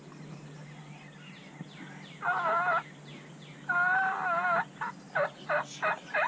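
Wild turkey calling: two warbling gobbles, then a quick run of five short, sharp calls.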